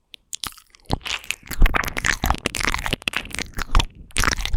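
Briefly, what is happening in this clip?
Close-up wet mouth sounds: lips and tongue smacking and clicking quickly and irregularly right against a binaural microphone ('ear eating').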